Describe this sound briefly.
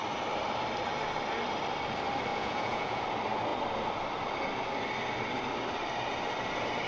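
Radio-controlled scale model trucks driving, a steady mechanical whine and hum.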